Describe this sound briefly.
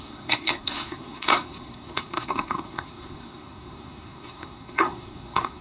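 Small plastic slime tub being handled and its lid pressed shut: a series of sharp plastic clicks and snaps.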